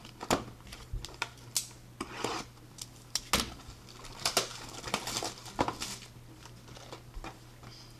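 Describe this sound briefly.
Cardboard hobby box and foil card packs being handled and opened by hand: an irregular run of sharp clicks and taps, with some crinkling and tearing of wrapper, over a steady low hum.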